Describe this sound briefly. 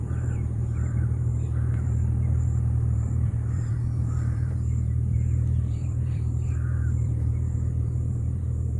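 Outdoor ambience: birds giving short calls in ones and twos, over a steady high pulsing insect call and a constant low rumble.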